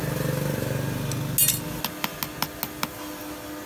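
Small metallic clicks while a thin metal pin is pushed through the wooden scales of a knife handle: one sharp click, then a quick run of about six clicks in about a second. A steady low hum runs underneath.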